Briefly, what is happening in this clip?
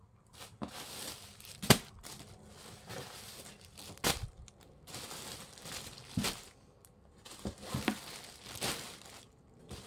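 Clear plastic polybags around new clothing crinkling and crackling as they are handled, in uneven rustles with sharp cracks now and then.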